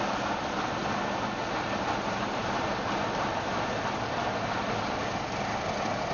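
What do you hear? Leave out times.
Heritage British diesel locomotives running and moving slowly: a Class 27, a Class 20 and the Class 45 'Peak' D123 in turn, their diesel engines running steadily. The sound changes abruptly several times as one locomotive gives way to the next.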